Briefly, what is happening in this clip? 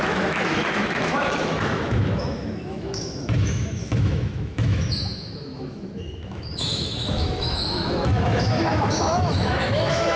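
Basketball game in a gym.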